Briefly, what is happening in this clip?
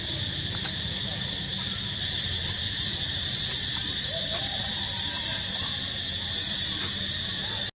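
A steady, shrill chorus of insects drones throughout over a low rumble, with faint short squeaks now and then.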